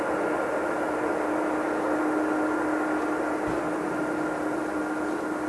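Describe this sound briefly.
Twin jet engines of a Boeing 767-300ER running as it rolls out on a snowy runway after landing. The roar is steady with a steady hum in it.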